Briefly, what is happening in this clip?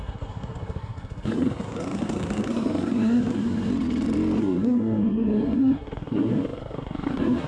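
Dirt bike engines revving, rising and falling in pitch.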